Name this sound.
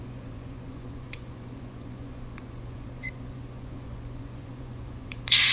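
pink noise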